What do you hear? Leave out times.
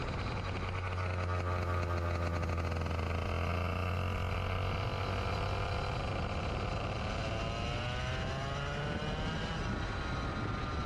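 Racing kart engine running at speed.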